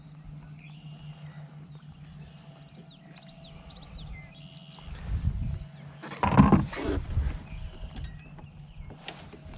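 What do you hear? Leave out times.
Birds chirping and calling over a steady low hum.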